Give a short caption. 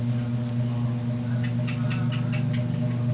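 A steady low electrical-sounding hum.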